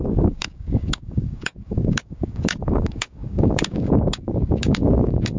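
Stake hammer repeatedly striking a tent stake to drive it into rocky ground, about two sharp cracking blows a second, with wind rumbling on the microphone underneath.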